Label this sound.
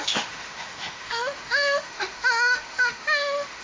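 dog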